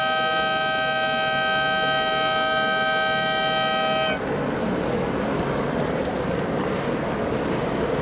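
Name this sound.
horn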